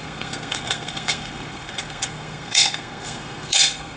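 Hands handling a 3D-printed plastic koozie: light scattered plastic clicks as its counting ring is turned, with two sharper knocks about three and four seconds in.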